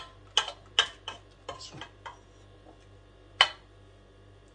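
Metal table knife clicking and knocking against a baking pan while spreading mayonnaise over a grated-cheese topping: about seven quick sharp clicks in the first two seconds, then one louder knock about three and a half seconds in.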